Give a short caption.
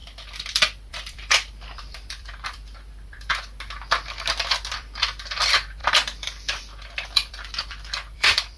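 Hard plastic clicking and scraping as a Power Rangers Turbo Robo Racer toy is transformed by hand from robot into car mode, with scattered sharp snaps of parts folding and locking into place.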